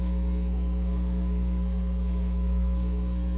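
Steady electrical mains hum, an even buzz with no other sound on top.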